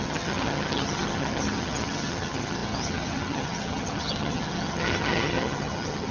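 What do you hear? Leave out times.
Kubota tractor's diesel engine running steadily while it pulls a round straw baler across the field.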